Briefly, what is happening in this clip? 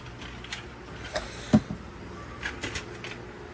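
Light clicks and taps of hard plastic being handled.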